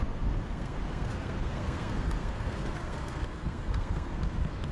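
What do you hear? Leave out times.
Steady wash of sea surf against a rocky shore, with wind buffeting the microphone and a few light clicks.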